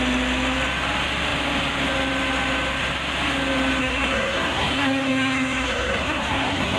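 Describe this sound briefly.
Tractor-driven Celmak stationary silage chopper running at speed, chopping maize stalks and blowing the chopped silage out of its spout.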